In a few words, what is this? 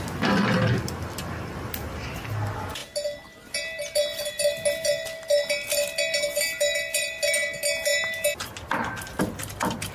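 knife chopping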